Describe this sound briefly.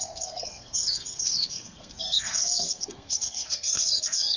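Sunbirds twittering noisily in a fast, unbroken stream of high, thin chirps, as in a lure call used to draw in sunbirds. Softer, lower calls break in now and then.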